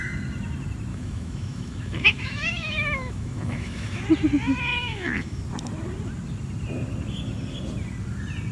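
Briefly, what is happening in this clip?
Cat meowing several times.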